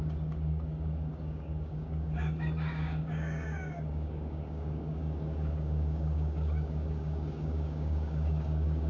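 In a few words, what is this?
rooster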